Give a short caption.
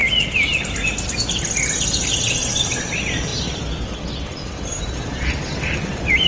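Birds chirping and singing in short repeated phrases, with a steady vehicle engine sound running underneath them.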